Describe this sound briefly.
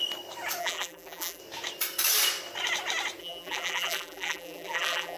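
Bengal cat chirping and chattering in a run of short calls, the excited chatter of a cat watching birds she cannot reach.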